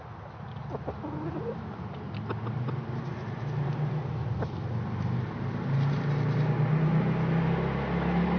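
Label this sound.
vehicle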